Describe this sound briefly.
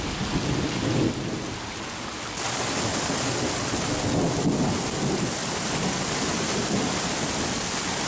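Thunderstorm.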